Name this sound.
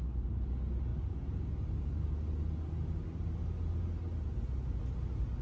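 car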